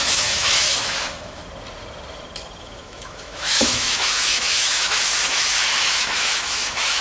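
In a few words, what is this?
sponge scrubbing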